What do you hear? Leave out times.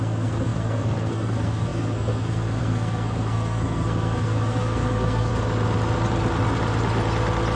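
Micro excavator's small engine running steadily.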